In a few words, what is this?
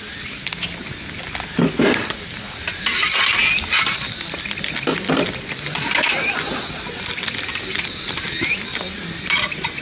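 knocks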